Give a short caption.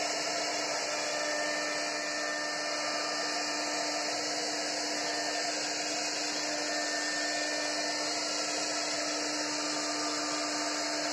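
CNC wood router's spindle running with its bit cutting into a solid wood slab: a steady whine over an even high hiss.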